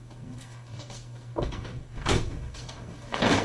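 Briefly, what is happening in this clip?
A person moving about and sitting down in an office chair: a few sharp knocks.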